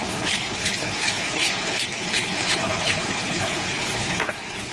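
Beef chuck roast searing in a hot Dutch oven: a steady, loud sizzle full of small crackles and pops, with a sharp knock of a utensil or the pot about four seconds in.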